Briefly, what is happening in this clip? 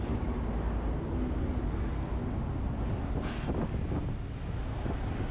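Busy street traffic: a steady rumble of passing cars and trucks.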